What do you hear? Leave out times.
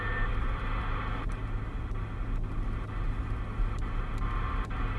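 President Lincoln II+ CB/10-metre transceiver playing band noise and static through its speaker while tuned across the 27 MHz band in sideband mode.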